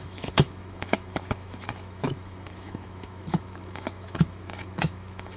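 A hand-held stack of 2020 Panini Legacy football trading cards being flipped through card by card, each card snapping off the next with a sharp click at an irregular pace. A faint low steady hum sits underneath.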